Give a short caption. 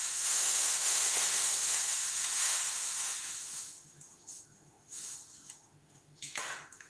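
Thin plastic bag rustling and crinkling as hands open it and pull raw fish out of it, in three long bursts with quiet pauses between.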